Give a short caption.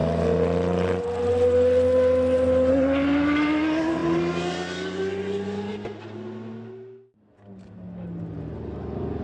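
Group C prototype race cars' engines at speed: one revs up, rising in pitch.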